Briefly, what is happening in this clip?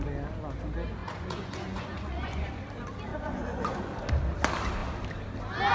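Badminton rally: sharp racket strikes on the shuttlecock over a murmur of spectators' voices.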